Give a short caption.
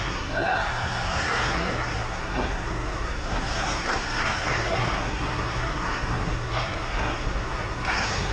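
Ice hockey in play on a rink: skate blades scraping the ice, many short sharp clacks of sticks and puck, and faint shouts from players.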